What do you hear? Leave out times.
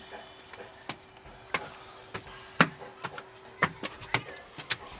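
Footsteps and knocks on the wooden planks of a playground climbing structure.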